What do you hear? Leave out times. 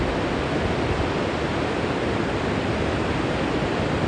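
Steady rush of water pouring over a low river weir.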